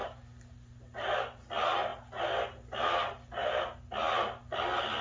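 Breathing close to the microphone, in short breaths about two a second, then one longer breath near the end.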